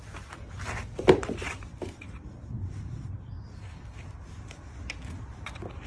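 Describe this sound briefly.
Hoof pick scraping packed straw bedding and manure out of a shod horse's hoof: a run of irregular scrapes and clicks.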